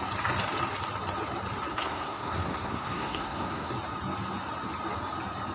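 Wooden spatula stirring a thin, watery tomato-onion gravy in a pan, freshly thinned with bottle gourd water: a steady wet swishing with a few faint ticks.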